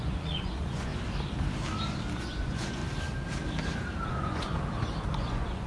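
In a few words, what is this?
birds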